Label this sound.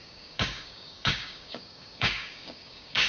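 chopping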